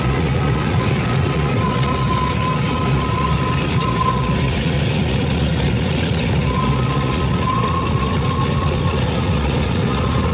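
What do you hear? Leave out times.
Boeing B-29 Superfortress's four radial piston engines running with propellers turning, a steady loud drone.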